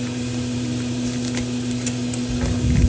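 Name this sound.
machine hum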